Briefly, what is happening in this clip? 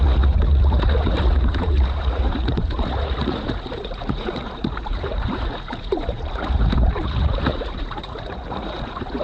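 Lake water splashing and lapping against the hull of a drop-stitch inflatable kayak under way.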